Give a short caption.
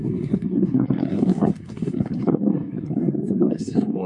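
Fire agate sorting machine running, its rubber conveyor belt carrying gravel with a steady rumble and many small rattles and clicks of rock.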